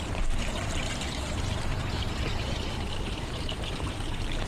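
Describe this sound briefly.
A small creek trickling and splashing over rocks, a steady wash of water sound. Occasional low thumps come through.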